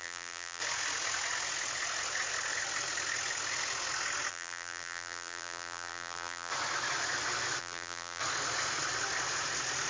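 A Hummer's engine idling steadily.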